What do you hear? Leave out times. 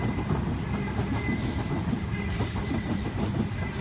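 Sydney Trains M-set (Millennium) electric double-deck train passing through the station at speed without stopping: steady loud rumble of wheels on rail.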